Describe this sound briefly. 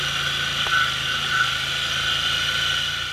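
Polaris Sportsman ATV engine running at low speed while crawling over slickrock.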